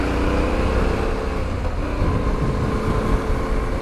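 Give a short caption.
Yamaha Ténéré 700 parallel-twin motorcycle engine pulling away and accelerating.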